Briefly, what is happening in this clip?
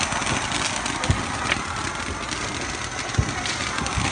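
Ground fountain firework spraying sparks with a steady hiss.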